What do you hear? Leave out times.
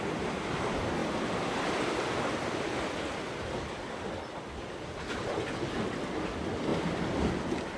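Steady rushing of sea surf washing among concrete breakwater blocks, with some wind on the microphone.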